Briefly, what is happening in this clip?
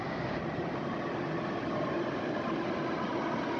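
Metrovalencia electric train running along an underground station platform, with a steady rumble and several whines that glide down in pitch.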